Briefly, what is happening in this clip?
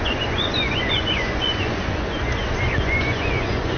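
Birds chirping in short, quick, high twitters, scattered all through, over a steady rushing background noise.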